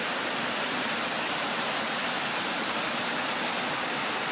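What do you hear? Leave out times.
Waterfall rushing.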